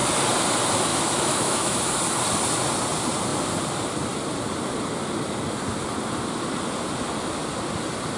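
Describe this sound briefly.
Surf breaking and washing up a beach, with wind on the microphone.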